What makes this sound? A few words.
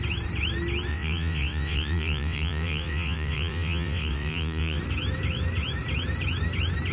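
bulldozer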